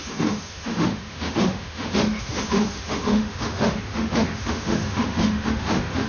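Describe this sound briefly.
Double-headed GWR Castle class 4-6-0 steam locomotives, 5043 Earl of Mount Edgcumbe leading 7029 Clun Castle, pulling away under steam.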